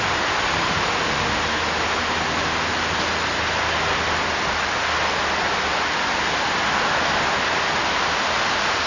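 Newag Impuls (36WEa) electric multiple unit rolling slowly into the station: a steady rushing noise with a low hum underneath that fades about six seconds in.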